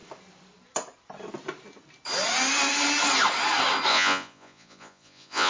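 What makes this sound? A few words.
cordless drill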